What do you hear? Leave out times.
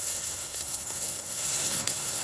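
Electric arc welding: the arc's steady crackling sizzle as weld is laid to fill a wide gap around the bottom of a steel pin sleeve.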